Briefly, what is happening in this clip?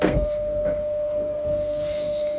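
Light, scattered clicks and rustles of Christmas baubles being handled and hung on a Christmas tree, over a steady faint pitched tone.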